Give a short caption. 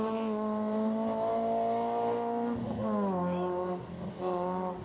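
Rally car engines at full throttle on a tarmac stage, the pitch climbing again and again and dropping at each gear change.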